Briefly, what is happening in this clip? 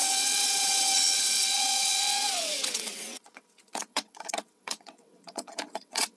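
Orbital palm sander running steadily on a painted wooden board, stripping old paint.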